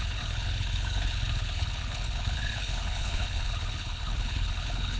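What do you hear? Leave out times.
BMW R1200GS's flat-twin boxer engine running steadily at low revs as the motorcycle rides along a dirt single-track trail.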